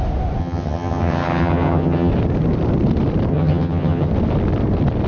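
Wind buffeting the camera microphone on the open bow of a fast ferry under way, a loud, gusty rumble from the boat's speed. A thin steady whine fades out in the first half second, and a brighter rush swells about one and a half seconds in before the low buffeting takes over.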